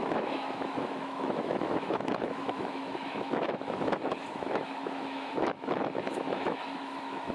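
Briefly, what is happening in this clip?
Airbus A330-300's Rolls-Royce Trent 700 turbofans running near idle as the airliner slows and taxis after landing: a steady hum with a higher whine. Wind buffets the microphone throughout, with frequent crackling gusts.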